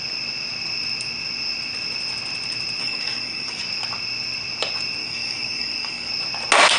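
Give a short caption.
Plastic Gatorade bottles bursting with sharp, loud pops, blown by the gas pressure of baking soda reacting with vinegar.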